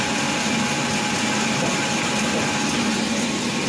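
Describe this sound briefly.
Bandsaw mill running: its motor, V-belt drive and blade wheels turning with a steady hum and a whine of several tones.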